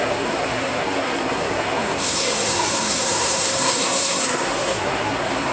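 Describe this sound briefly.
Steady cabin noise of a KC-135 Stratotanker in flight: jet engine and airflow noise with a faint steady hum.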